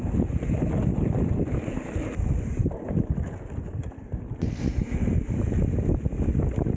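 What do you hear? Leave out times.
Wind rushing over an action camera's microphone as a mountain bike descends a dirt trail, mixed with the bike rattling over bumps and its tyres running over dirt and dry leaves.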